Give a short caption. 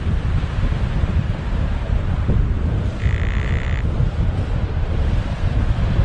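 Wind buffeting the harness-mounted GoPro's microphone during a paraglider flight, a steady rough rush.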